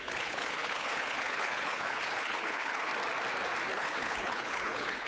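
Audience applauding steadily, a hall full of people clapping, dying down at the very end.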